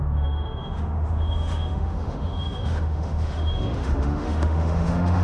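A vehicle's reversing alarm beeping about once a second, five high beeps that stop a little after three and a half seconds in, over a low engine rumble that rises in pitch near the end.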